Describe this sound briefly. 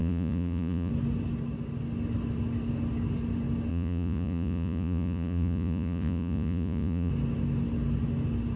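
A motor running steadily, with a constant low hum that holds one pitch throughout.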